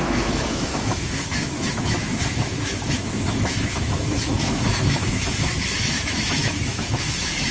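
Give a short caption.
NSW TrainLink XPT diesel passenger train passing the platform without stopping.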